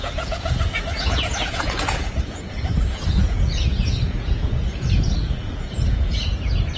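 A white dove's wings flapping as it flies in and lands on a branch: a quick run of wingbeats ending in a few sharper claps about two seconds in. Small birds chirp after it, over a low rumble.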